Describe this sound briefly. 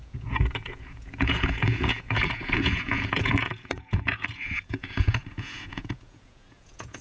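Handling noise from an action camera being picked up and moved.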